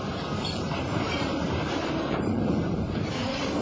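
Steady rumbling noise of a heavy excavator working on a ship's steel hull, mixed with wind buffeting the microphone.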